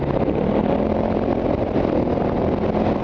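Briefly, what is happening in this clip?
KTM single-cylinder four-stroke enduro motorcycle engine heard from the rider's helmet, revving up and down while riding a sandy dirt trail.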